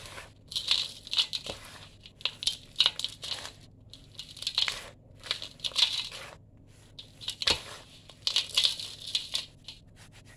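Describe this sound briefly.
Dry sand-cement mixture crunching as hands squeeze and crumble it and let it sift down into a stainless steel bowl.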